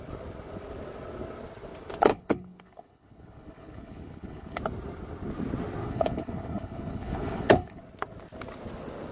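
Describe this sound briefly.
Car tyre rolling slowly over gravel and crushing plastic objects, among them a plastic hair-gel jar and plastic building blocks, giving sharp cracks and crunches over the car's engine running. The cracks come in scattered groups, with short breaks between them.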